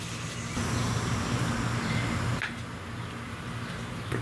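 Shop rag wiping the aluminium fork tube of a motorcycle front fork, a dry rubbing hiss, ending in one sharp click just before two and a half seconds in, with a fainter tick near the end.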